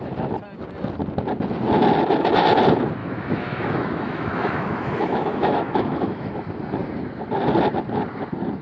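Wind buffeting the camera microphone: a rough, gusting rush that swells to its loudest about two to three seconds in and then holds at a slightly lower level.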